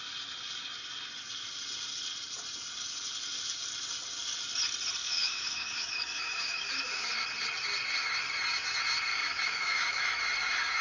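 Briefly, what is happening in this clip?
Steam from a moka pot fitted with a steam wand hissing into milk in a stainless pitcher, frothing it for a latte.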